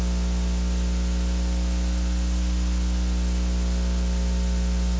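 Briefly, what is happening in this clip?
Steady electrical mains hum with a stack of even overtones, under a constant hiss of tape noise, on an otherwise silent soundtrack.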